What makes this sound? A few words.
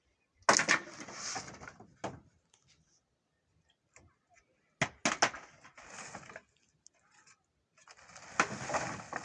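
wooden planks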